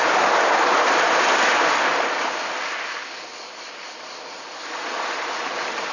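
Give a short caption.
Small sea waves washing up a pebble beach and drawing back over the stones.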